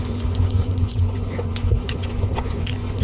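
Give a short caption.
Scattered small metallic clicks and rattles of a wrench and screwdriver working on an outboard carburetor, as the two 8 mm fasteners holding the plastic primer-assembly cover are undone and the parts are handled.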